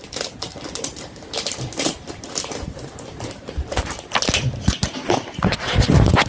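A foil toy blind-bag packet crinkling and tearing as it is worked open by hand, in many short irregular crackles. Near the end, louder knocks and rustles as the camera is handled.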